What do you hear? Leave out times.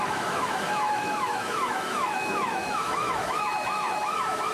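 Several emergency sirens wailing at once, their pitch sweeping up and down.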